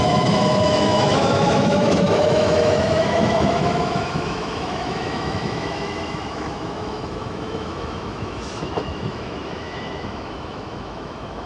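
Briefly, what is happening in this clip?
SNCB Siemens Desiro electric multiple unit pulling away. Its traction motors whine, rising in pitch as it gathers speed, over a set of steady high electric tones.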